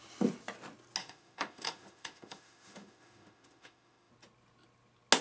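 Thin-blade screwdriver prying metal spring clips off a Smart Forfour headlight's plastic housing: a run of small irregular clicks and scrapes, with one sharp click near the end, the loudest.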